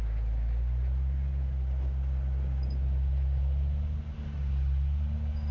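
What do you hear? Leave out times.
Off-road 4x4's engine running at low revs with a heavy low rumble.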